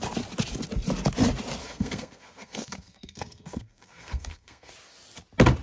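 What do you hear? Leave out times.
Cardboard boxes set down one after another on wooden deck planks.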